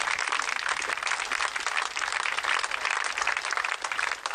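Crowd applauding: many hands clapping in a dense, irregular patter that thins out a little near the end.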